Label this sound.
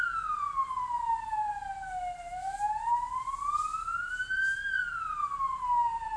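siren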